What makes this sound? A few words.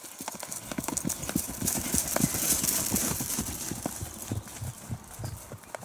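horse hooves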